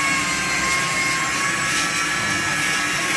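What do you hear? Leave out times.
Steady mechanical drone of a running machine: a low rumble under a whine held at a few fixed pitches, unchanging throughout.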